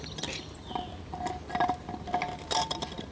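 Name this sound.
birds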